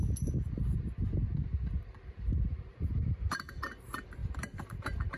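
Metal air cleaner cover and filter element being pulled off a Kohler Command V-twin's air cleaner housing: dull handling bumps and rubbing, then a quick run of light metallic clinks about three seconds in.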